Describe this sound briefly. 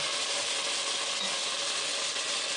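Chicken pieces frying in oil in a cast iron Dutch oven.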